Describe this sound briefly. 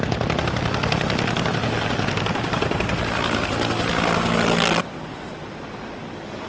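Helicopter rotor beating fast and loud over a steady engine drone.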